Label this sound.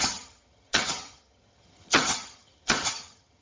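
nail gun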